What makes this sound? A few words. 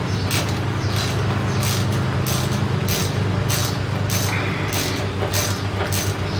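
ratchet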